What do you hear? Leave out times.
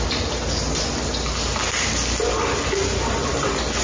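Salami slices frying in a little oil in a pan, a steady sizzle with scattered crackles.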